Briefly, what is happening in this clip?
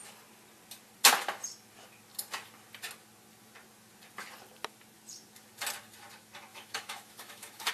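Irregular small metal clicks and clinks from a screwdriver and fingers working push-on wire connectors off the terminals of a portable heater's switches on a sheet-metal switch strip.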